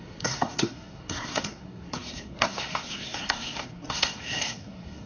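A spoon stirring tomato sauce in a stainless steel bowl, clinking and scraping against the metal in quick, irregular strokes that stop shortly before the end.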